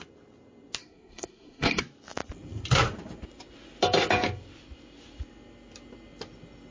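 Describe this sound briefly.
Scattered clicks and knocks of kitchen handling as a block of cheddar is cut with a table knife and moved to a microwave oven.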